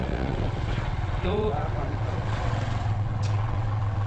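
Motorcycle engine running steadily while riding, a constant low hum of rapid firing pulses, heard from on the bike.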